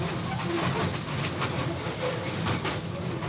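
Small park train running steadily under way, a continuous low engine rumble heard from aboard its open passenger carriage.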